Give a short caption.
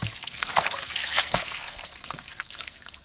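Water splashing and dribbling as hands swish and lift leafy greens in a stainless-steel basin of water.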